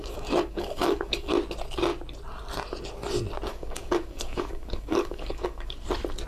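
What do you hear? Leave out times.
Close-miked mouth sounds of a person eating rice and grilled fish by hand.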